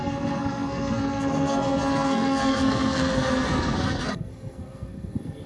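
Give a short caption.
The twin Moki 400cc five-cylinder radial engines of a giant-scale RC B-25 Mitchell running in flight, a steady propeller drone whose pitch sinks slightly.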